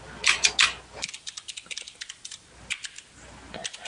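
Computer keyboard typing, faint: three sharper keystrokes about half a second in, then a run of lighter, quicker keystrokes.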